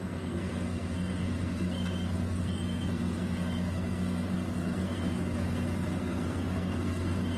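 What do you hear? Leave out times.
Dewulf RA 3060 self-propelled potato harvester running steadily under load as it lifts potatoes.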